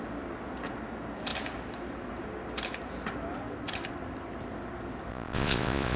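Construction-site and street ambience: a steady background of traffic and site noise broken by three sharp knocks. About five seconds in it switches abruptly to louder, fuller noise from inside the building site.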